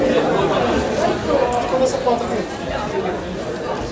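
Many voices talking at once in a large hall: a steady babble of indistinct chatter, with no single voice standing out.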